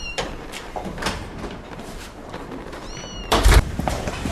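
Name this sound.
cat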